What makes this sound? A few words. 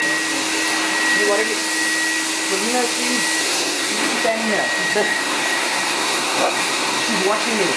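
vacuum cleaner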